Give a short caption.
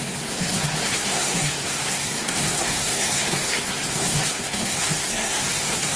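Bath tap running into a filling bathtub: water pouring and splashing steadily into the tub.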